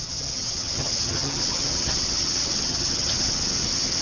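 A steady, high-pitched drone of insects, with a faint low hum beneath it and a couple of faint ticks.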